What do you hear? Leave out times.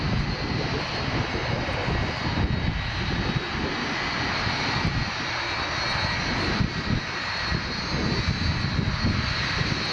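Lockheed L-1011 TriStar's Rolls-Royce RB211 turbofan engines running at taxi power: a steady jet rumble with a thin high whine over it.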